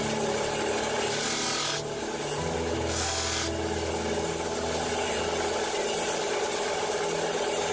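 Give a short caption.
Wire-making machinery running with a loud, steady rasping, rubbing noise.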